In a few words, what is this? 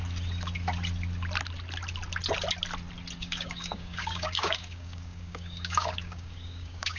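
water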